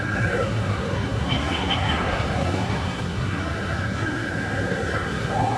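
Emergency vehicle siren wailing in slow rising and falling sweeps, with a few quick short rising whoops near the end, over a steady low rumble of city traffic.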